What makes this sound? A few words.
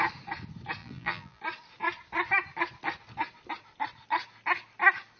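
dog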